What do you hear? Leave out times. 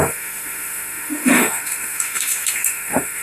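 Chicken pieces boiling in a pan of water and oil.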